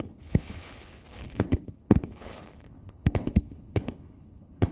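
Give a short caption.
Raccoon Fireworks 5-inch canister aerial shells bursting: a long string of sharp, irregular bangs and pops.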